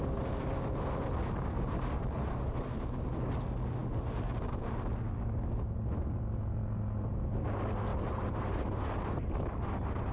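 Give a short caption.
Motorcycle engine running under throttle while riding.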